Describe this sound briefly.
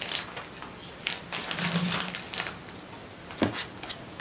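Close-miked eating and handling sounds of roti sai mai (soft Thai roti with cotton-candy floss): chewing mouth sounds and a plastic bag crinkling.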